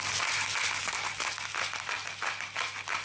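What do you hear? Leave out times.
A pepper mill grinding black pepper, a continuous run of rapid, uneven crunching clicks.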